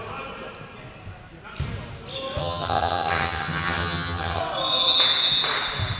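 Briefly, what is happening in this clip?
Volleyball players shouting calls in a reverberant sports hall, with dull thuds of the ball and of feet on the wooden floor.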